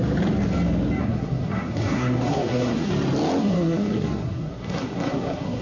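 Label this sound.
motorcycle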